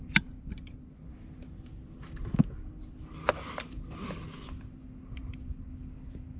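Small metal hardware being handled with a folding pocket tool, giving a few sharp, scattered clicks: a washer and screw being fitted to a camera mount. A faint steady hum runs underneath.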